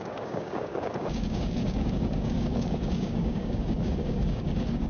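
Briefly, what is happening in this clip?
Wind and road noise in a moving vehicle.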